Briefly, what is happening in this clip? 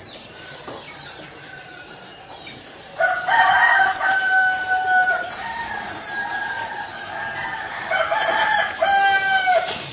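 Rooster crowing several times.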